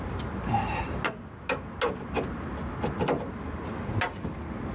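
About half a dozen sharp, irregularly spaced clicks and clinks of a hand tool working on the radiator's mounting bolts, over a steady low background noise.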